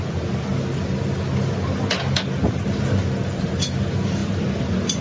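Steady low mechanical hum of a machine running, with a few short, sharp clicks of the steel jack parts being handled about two, four and five seconds in.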